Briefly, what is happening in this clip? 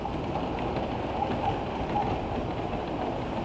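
Model train running on track, its wheels rumbling and clicking over the rails.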